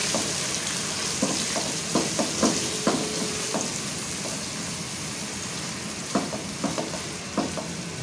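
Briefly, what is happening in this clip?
Sliced onions sizzling in about a cup of hot ghee in a nonstick wok, being fried toward golden, with the hiss easing a little over time.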